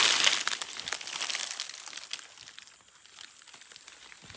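Dry leaves and brush rustling and crackling as someone pushes through forest undergrowth, loudest in the first second or so and then fading to scattered faint crackles.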